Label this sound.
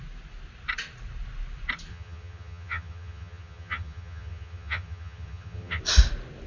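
clock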